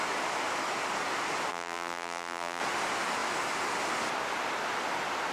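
Shell Creek's whitewater cascades rushing through a rock canyon below Shell Falls, a steady, unbroken rush of water, running high with spring snowmelt.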